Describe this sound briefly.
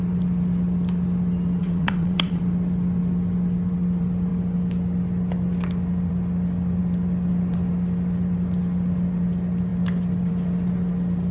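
A steady low hum that does not change, with a few faint clicks scattered through it.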